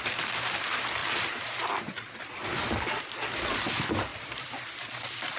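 Crumpled packing paper and plastic wrap rustling and crinkling as a large wrapped object is pulled out of a cardboard box, with a few knocks against the box.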